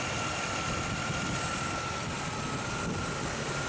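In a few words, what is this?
car engine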